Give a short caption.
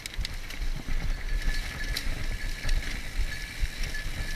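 Mountain bike rolling over a leaf-covered dirt trail: tyres crunching over dry leaves, with many clicks and rattles as it goes over bumps and a steady low rumble on the microphone.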